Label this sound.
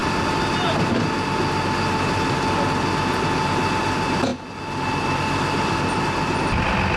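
fire engine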